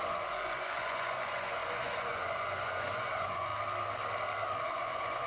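Bauer 10-amp portable bandsaw running at its slowest speed setting, its blade cutting steadily through steel angle iron. The motor is bogging down under the weight of the saw resting on the cut.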